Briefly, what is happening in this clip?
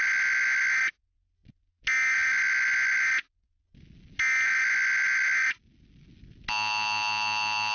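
Emergency Alert System tones: three loud bursts of warbling data tones (the SAME header).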